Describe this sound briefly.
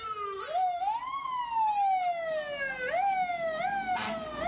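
Fire engine siren sounding in repeated rising and falling sweeps as the truck passes close by.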